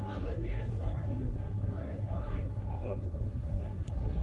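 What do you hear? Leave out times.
Spectators' voices talking and calling out at a youth baseball game over a steady low rumble.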